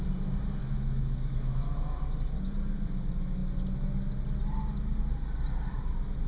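Mazda MX-5's engine idling steadily, heard from inside the cabin while the car stands still. A few faint bird chirps come through over it.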